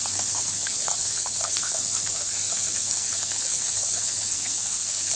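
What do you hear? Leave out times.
Water trickling and lightly splashing around a kayak moving on a calm river, in many small irregular drips, over a steady high hiss.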